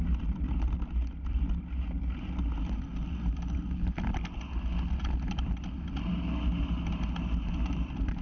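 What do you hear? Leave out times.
Ride noise from a vehicle-mounted camera on a trail over dirt and fallen leaves: a loud, steady low rumble with wind on the microphone and scattered knocks from bumps in the ground.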